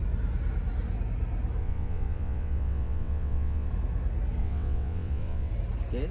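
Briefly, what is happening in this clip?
Steady low rumble of a car engine idling, fitting the 2022 Corvette Stingray's 6.2-litre V8, growing slightly louder over the stretch.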